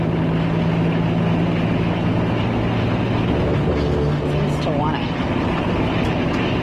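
Engine and road noise inside the cab of a Class A motorhome on a Freightliner chassis, cruising at about 45 mph: a loud, steady low drone whose pitch shifts about halfway through.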